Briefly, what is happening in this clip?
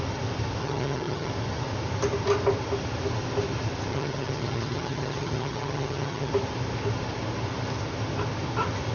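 Scattered small clicks and taps of gloved hands working the wiring and screws at an electric water heater's element access panel, over a steady low hum.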